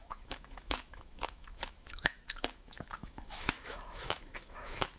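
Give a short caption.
Close-miked crunching and chewing of frozen basil-seed ice: a dense, continuous run of sharp crackling bites.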